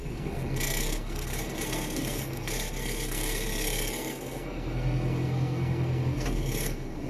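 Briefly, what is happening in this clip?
Motor vehicle engines running close by.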